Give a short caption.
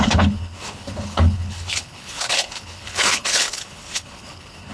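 Hands sorting cooking supplies: plastic bags crinkling and small items knocking as they are picked up and set down, in irregular short bursts, over a faint steady low hum.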